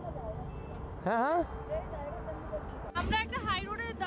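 Steady rumble of highway traffic, with brief bits of people talking over it; about three seconds in the sound changes suddenly and closer talk follows.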